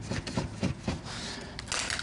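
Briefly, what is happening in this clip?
Carpet installation handling noise: scattered clicks, knocks and short scraping rustles as carpet is worked at a seam and a power carpet stretcher is set up.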